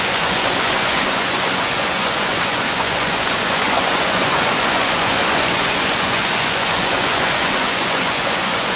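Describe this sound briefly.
A steady, even hiss with no distinct sounds in it.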